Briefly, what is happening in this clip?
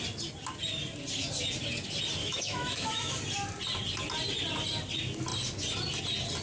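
Small clicks and rustling of plastic wire connectors and cables being handled and pushed onto an Epson T60 printer's formatter board.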